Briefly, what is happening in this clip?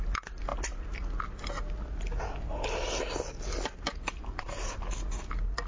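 A person eating spicy braised crucian carp close to the microphone: wet chewing and biting at the fish, with many small clicks and smacks and a couple of longer, noisier stretches.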